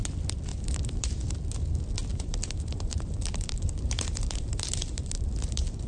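Fire burning: a steady low roar with many sharp, irregular crackles and pops.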